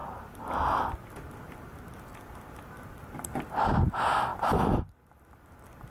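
A person breathing through a wide-open mouth. There is a faint breath about half a second in, then two louder, breathy breaths in quick succession about three and a half to four and a half seconds in.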